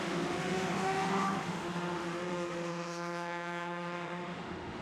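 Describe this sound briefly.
A pack of Hornet-class four-cylinder compact race cars running laps on a short oval. Several engine notes overlap, each rising and falling as the cars come off and into the turns.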